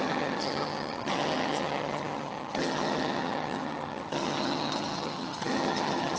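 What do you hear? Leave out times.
Tennis rally: the ball is struck back and forth by the rackets.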